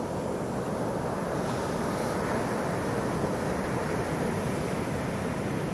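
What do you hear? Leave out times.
Wind blowing across the microphone mixed with ocean surf breaking on the shore: a steady, loud low rush without let-up.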